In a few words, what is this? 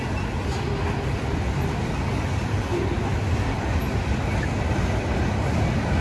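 freight train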